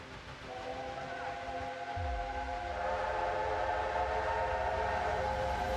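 Steam locomotive whistle on a double-headed pair of USATC S160 2-8-0s, sounding one long, steady, multi-toned note that starts about half a second in and holds, over the low rumble of the approaching train, which grows louder.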